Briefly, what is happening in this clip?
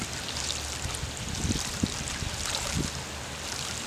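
Steady wash of moving water in an infinity pool.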